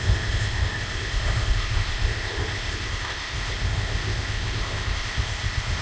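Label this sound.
3D printer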